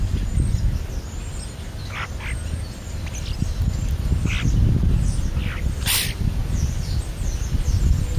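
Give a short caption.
Birds chirping and calling in short scattered notes, some high and thin, some brief falling calls.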